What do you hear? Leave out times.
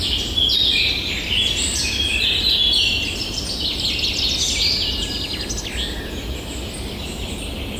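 A steady chorus of many small songbirds chirping and trilling, the calls overlapping continuously over a faint background hiss.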